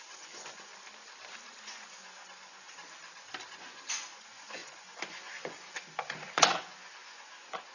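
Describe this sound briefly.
Handfuls of chanterelle mushrooms dropping from a cloth into a frying pan of buttery onions: scattered soft patters and knocks.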